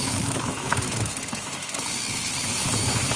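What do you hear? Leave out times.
Mountain bike riding down a dry dirt trail: steady rumble of knobby tyres over dirt and loose stones, with a few sharp knocks and rattles from the bike over bumps.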